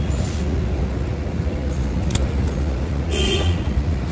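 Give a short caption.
Steady low rumble of outdoor background noise.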